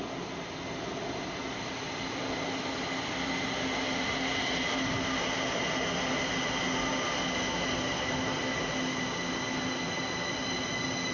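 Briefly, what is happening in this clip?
Kaohsiung MRT Red Line high-capacity electric train running into the station along the platform.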